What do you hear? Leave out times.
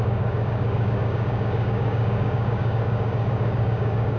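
Steady low engine drone of a large container ship passing on the river: an even, deep hum that does not change.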